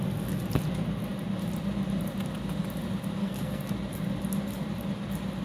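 Wet crushed slate pencil paste squished and kneaded by hand in a glass bowl: a steady soft crackle with scattered small clicks, one sharper click about half a second in.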